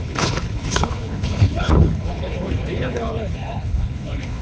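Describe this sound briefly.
Indistinct voices of people talking some way off.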